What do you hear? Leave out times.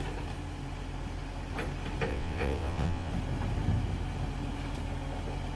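Side-loading garbage truck's diesel engine running steadily, with a series of sharp metallic clanks and knocks several times over.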